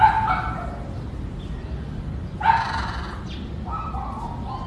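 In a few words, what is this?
animal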